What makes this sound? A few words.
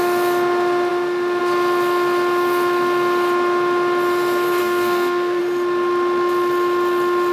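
belt grinder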